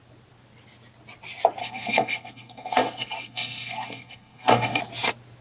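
Paper and card handled in a handmade journal: a tag sliding out of a paper pocket with a soft rustle, and a few light taps and snaps of card against the pages, the sharpest a little under five seconds in.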